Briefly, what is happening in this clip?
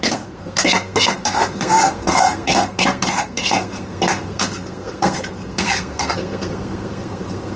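Metal spoon scraping and clinking against steel cookware in irregular strokes, as sticky cooked ragi manni is scraped out of the pan onto a steel plate and spread.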